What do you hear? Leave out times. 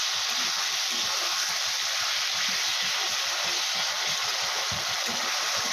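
Sliced potatoes, tomatoes and onions sizzling steadily in hot oil in a kadai, stirred with a metal spatula that scrapes and lightly knocks against the pan.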